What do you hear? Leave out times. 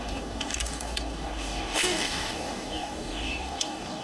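Fishing gear being handled during lure casting.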